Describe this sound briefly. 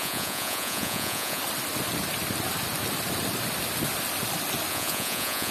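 Cyclone tidal-surge floodwater rushing and churning in foaming waves over a road edge: a steady, loud rush of water with uneven surges.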